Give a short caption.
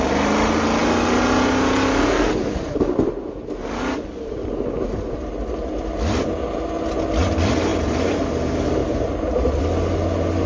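Ford 351 Cleveland V8 of a rough-track race truck running hard, revving up and dropping back as the driver shifts and steers.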